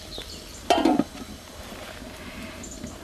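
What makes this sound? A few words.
outdoor ambience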